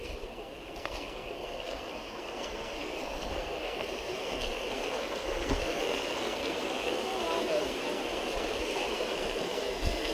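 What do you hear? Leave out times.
Shallow mountain creek rushing over rocks in riffles, a steady rush that grows gradually louder.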